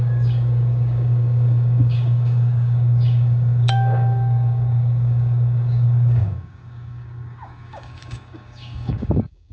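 A loud, steady low hum that cuts off abruptly about two-thirds of the way through, with faint, short, high chirps recurring over it. A brief higher tone sounds near the middle, and a few small soft sounds come just before the end.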